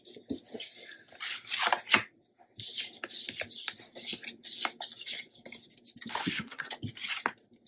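Paper and chipboard pieces being handled, slid and pressed down on a cutting mat: a run of short, crisp rustles and scrapes.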